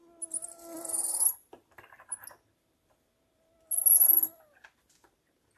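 Two drawn-out squeaks about three seconds apart from a rope and plastic bucket being hoisted into a tree, with a short rustle between them.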